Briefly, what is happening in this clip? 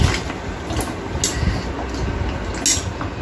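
Steel spoon scraping and clinking against a stainless steel mesh sieve as soaked, ground wheat pulp is pressed through it to wash out the starchy wheat milk.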